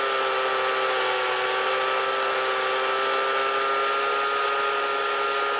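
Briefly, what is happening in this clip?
Ryobi two-stroke leaf blower engine being test-run after a carburetor rebuild and adjustment.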